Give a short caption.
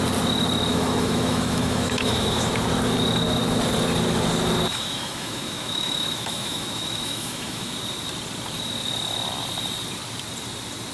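Outdoor field ambience.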